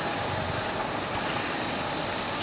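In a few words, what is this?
insect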